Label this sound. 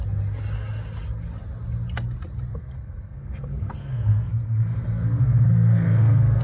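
car engine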